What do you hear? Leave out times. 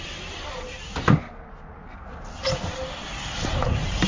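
BMX bike rolling on a concrete skatepark bowl, its tyres giving a steady rolling noise. Sharp knocks as the wheels hit the concrete.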